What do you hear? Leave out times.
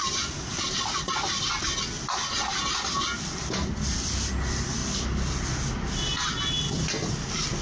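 Egg fried rice being stir-fried in a wok: a long-handled metal ladle scrapes and clanks against the iron pan over the sizzle of the frying rice.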